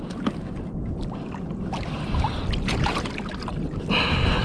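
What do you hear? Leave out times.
Water splashing against a plastic kayak hull, with knocks and scrapes of fishing tackle, as a small yellowfin tuna is brought alongside the kayak.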